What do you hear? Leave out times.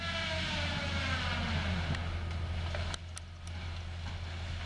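Caterpillar 573C feller buncher running steadily with its saw head whining at a constant pitch.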